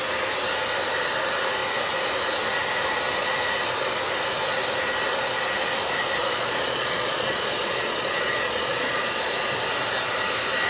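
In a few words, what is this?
hair dryer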